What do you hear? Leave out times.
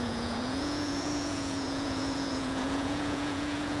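A 5-inch FPV quadcopter's brushless motors and propellers, heard from its onboard camera: a steady buzzing whine whose pitch dips and rises several times as the throttle changes, over a constant rushing noise.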